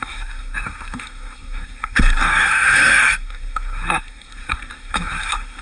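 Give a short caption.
Handling noise of a camera lying in snow and brush: rustling, scraping and knocks against the microphone.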